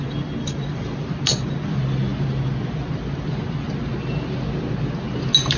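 A metal spoon clinking lightly against a small ceramic plate a few times while cutting sticky rice cake, the clearest clink about a second in and a quick cluster near the end, over a steady low hum.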